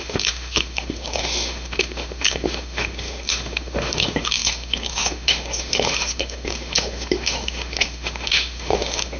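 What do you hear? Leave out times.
Close-miked chewing and crunching of crispy fried chicken wings, many irregular crisp crunches and wet mouth clicks one after another, over a steady low hum.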